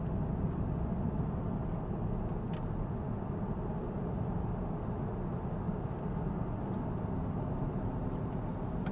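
Steady road and engine noise inside a moving car's cabin, a low even rumble with tyre hiss, and two faint ticks about two and a half and six and a half seconds in.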